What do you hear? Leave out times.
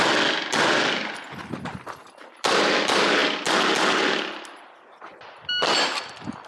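9 mm Glock 48 pistol fired in rapid strings of shots, groups of quick shots broken by short pauses, as in a practical shooting stage run.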